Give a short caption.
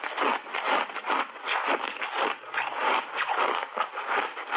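A person chewing big mouthfuls of crunchy shaved ice, close to the microphone.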